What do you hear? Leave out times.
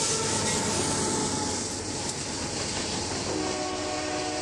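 Union Pacific diesel-hauled coal train working upgrade.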